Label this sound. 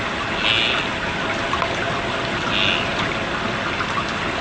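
animal call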